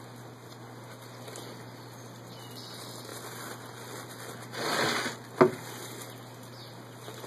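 Plastic wrap rustling and crinkling as it is peeled back while rolling a meatloaf log, with a louder rustle about four and a half seconds in, followed by a single sharp click.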